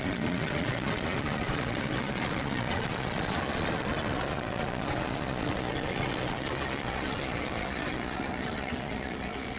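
Rear of a fast-moving passenger train passing: coaches rolling over the rails and the Class 47 diesel locomotive 47580 on the tail, its Sulzer V12 engine running. The train's sound holds steady, then fades away from about six and a half seconds in.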